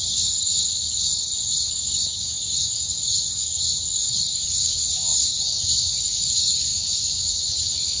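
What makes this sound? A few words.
insects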